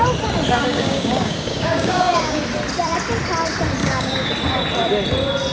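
Voices of players and spectators shouting in a gym during a basketball game, with a basketball bouncing on the court. Near the end a steady high tone sounds for about a second and a half.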